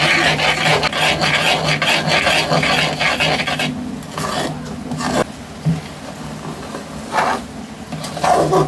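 Metal spoon scraping and stirring milk powder with ghee and milk in a metal kadai. There is dense, fast scraping for about four seconds, then quieter, occasional strokes as the powder wets into a soft paste.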